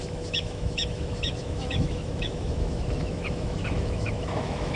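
A bird calling a run of short, sharp chirps, about two a second, with a few more near the end. Beneath it is a steady low rumble and a faint steady hum.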